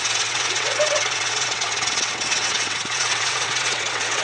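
Engine of a home-built off-road buggy running steadily under load on a muddy slope, with a rattling, clattering note.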